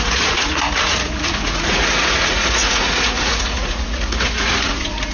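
Dry stuffing-mix cubes poured from a crinkling bag into a saucepan of boiling liquid: a stream of small clicks and rattles over rustling, which cuts off suddenly near the end.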